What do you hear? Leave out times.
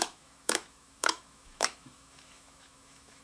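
Fluffy foam slime being stretched and kneaded by hand, giving irregular sharp sticky pops and crackles in flurries.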